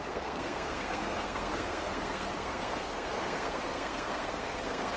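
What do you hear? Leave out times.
Shallow, fast mountain river running over a stony bed: a steady rush of water.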